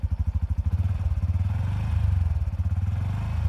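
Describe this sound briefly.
Honda CT125 Trail 125's 125cc air-cooled single-cylinder four-stroke engine idling steadily just after starting, run briefly to circulate freshly added oil before a dipstick check.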